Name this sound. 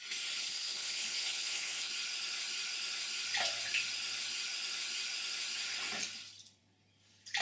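water tap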